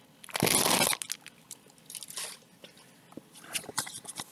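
Foil trading-card pack wrapper being torn open and crumpled, with a loud crackling rip about half a second in, then faint crinkling and small clicks of cards being handled.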